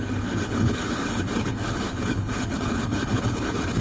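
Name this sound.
hum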